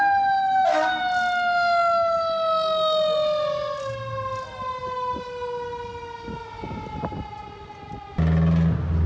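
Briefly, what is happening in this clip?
Fire engine siren winding up quickly.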